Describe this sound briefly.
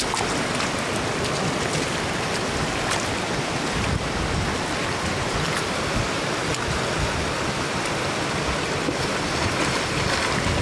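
Shallow floodwater running steadily across a road surface, with short splashes and knocks now and then as hands and a bamboo fish trap work in the water.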